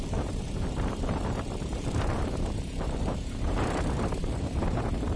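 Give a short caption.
Gas preheating torch roaring steadily into the mould of a thermite rail weld, heating the rail ends before the pour.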